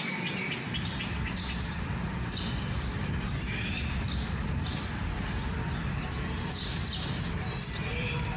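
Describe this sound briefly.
Outdoor ambience: a steady low rumble with small birds chirping repeatedly throughout.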